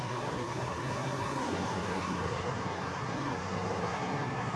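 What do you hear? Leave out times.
Heavy diesel engines of a Kalmar container forklift and a semi-truck running steadily.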